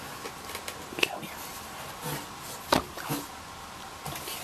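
Cardboard box and styrofoam packing handled as an inner box is worked loose from its foam end pieces: light rustling and scraping with a few sharp knocks, the loudest about two and a half seconds in.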